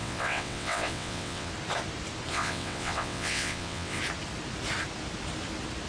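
Plastic SPOT dog treat puzzle being worked by a dog's nose: about ten light, irregular plastic clicks and knocks as its lids and red dome are pushed and moved.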